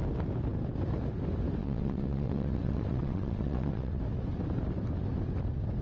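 Wind rushing steadily over an action camera's microphone on a hang glider in flight, a dense low buffeting noise.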